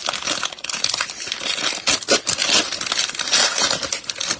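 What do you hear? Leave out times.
Plastic wrapping of trading-card packs being torn open and crinkled by hand: an irregular crackle and rip of plastic.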